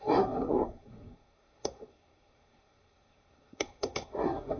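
Computer mouse clicking: a single click, another about two seconds in, then a quick run of three clicks near four seconds, with two short rubbing noises in between.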